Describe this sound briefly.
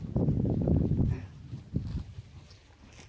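Horse grazing close by: repeated short crisp clicks of grass being torn and chewed.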